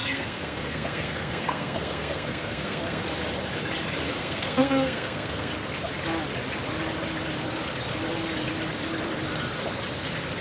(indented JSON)
{
  "title": "Falkensteiner Höhle - Vor der Höhle",
  "date": "2009-04-05 15:09:00",
  "latitude": "48.51",
  "longitude": "9.45",
  "altitude": "625",
  "timezone": "Europe/Berlin"
}